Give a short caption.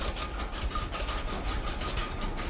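Suspended roller coaster train running along its steel track.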